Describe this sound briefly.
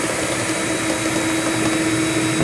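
Cordless drill pushing a small pilot bit into the steel lock of a vending machine. It starts and stops in short spurts with pauses between.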